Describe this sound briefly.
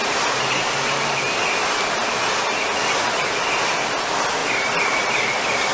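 Steady outdoor ambience: an even hiss of leaves and insects, with a faint, thin high tone that comes and goes a few times.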